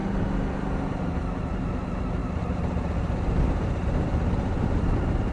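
Honda Africa Twin 1000 parallel-twin engine running at a steady cruising speed, its even low note under a steady rush of wind and road noise.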